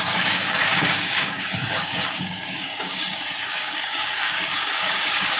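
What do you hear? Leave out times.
Food sizzling in a hot wok while a spatula turns it, scraping and knocking against the pan.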